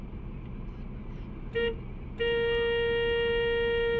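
Car horn: one short toot, then a long steady blast of about two seconds on a single note.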